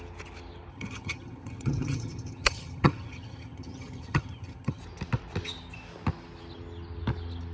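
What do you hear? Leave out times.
Basketball bouncing on a hard court.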